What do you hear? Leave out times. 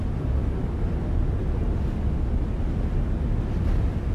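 Wind blowing across the microphone as a steady low rumble, over choppy river water slapping against a pier, with a few faint splashes.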